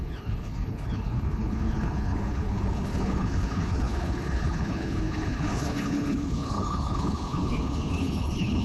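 Green DART electric commuter train running into a station platform: a steady rumble of wheels on rails that builds as it comes alongside, with a high wheel squeal in the last couple of seconds.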